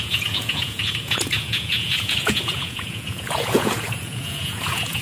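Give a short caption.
Water sloshing and splashing as a person wades into a shallow muddy pond.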